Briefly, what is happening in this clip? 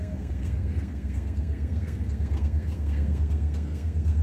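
Freight train's boxcars rolling past at close range: a steady low rumble of wheels on the rails.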